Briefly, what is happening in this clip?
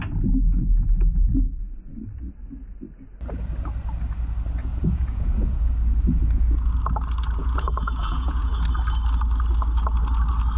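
Underwater sound picked up by a submerged GoPro.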